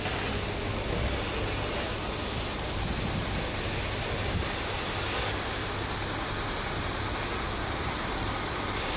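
Crawler crane's diesel engine running with a steady low hum under an even rush of wind and hiss, with one light knock about halfway through.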